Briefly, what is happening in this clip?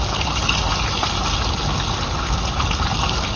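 Small stream trickling and washing over rocks, a steady even rush of water.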